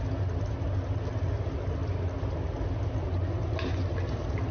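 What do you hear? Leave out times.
Mutton gravy simmering and sizzling steadily in an aluminium pressure cooker on a low gas flame.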